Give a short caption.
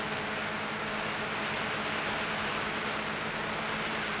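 Multirotor drone's motors and propellers, a steady hum with an even rushing noise, heard close up from the camera it carries.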